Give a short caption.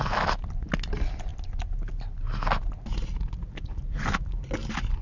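Close-miked eating sounds of udon broth and noodles: slurps and wet mouth noises.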